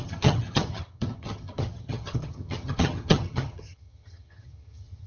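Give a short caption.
Kitchen knife chopping vegetables on a plastic cutting board.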